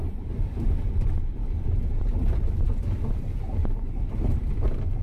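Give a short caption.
Vehicle riding along city streets: a steady low rumble of road and wind noise.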